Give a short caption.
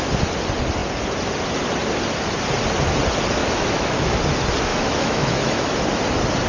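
Steady rushing outdoor noise: wind on the microphone mixed with the wash of sea surf.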